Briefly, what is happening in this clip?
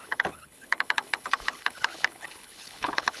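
Knocks, scrapes and rustling as a wooden fence is handled and climbed past, with two short runs of rapid clicking.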